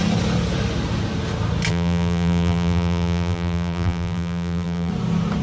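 A running engine's steady low hum, with one sharp click about one and a half seconds in.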